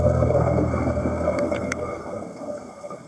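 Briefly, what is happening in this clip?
Underwater camera audio of a scuba diver breathing through a regulator, with bubbling and a few sharp clicks.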